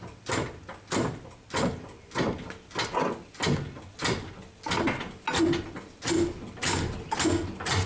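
Socket ratchet wrench cranked back and forth in short rasping strokes, about one and a half a second, unbolting the motor mount bolts.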